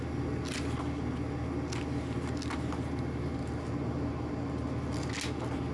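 Pages of a thick paper coloring book being leafed through by hand: a few short paper flicks and rustles over a steady low hum.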